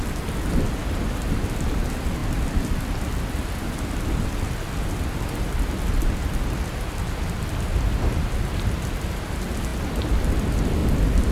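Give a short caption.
Steady rain falling on surfaces.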